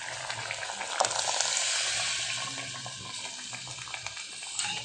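Tomato kurma gravy bubbling on the boil in a steel pan as ground masala paste is poured into it, with a hissing that is strongest for the first couple of seconds and then eases, and a single sharp tap about a second in.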